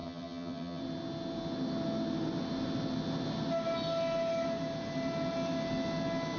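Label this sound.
CNC router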